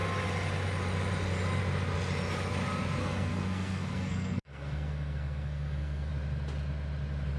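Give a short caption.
Case IH MX255 tractor's diesel engine running steadily while pulling a Great Plains 2N-2410 planting drill.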